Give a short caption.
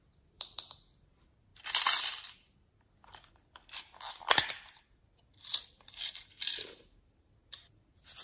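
Small novelty plastic containers handled and opened by hand.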